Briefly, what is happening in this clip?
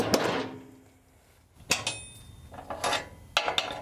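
Irregular metal clanks, knocks and scrapes as the tail wheel of a JBar rotary mower is handled and its post is slid into the steel bracket on the mower frame, in several separate bouts with short quiet gaps between.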